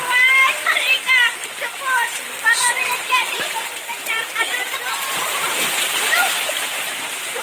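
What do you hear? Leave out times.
Voices of swimmers calling and shouting across the water, over small waves splashing on the rocks of the shore.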